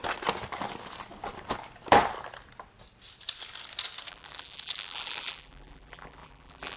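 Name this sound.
Mylar bag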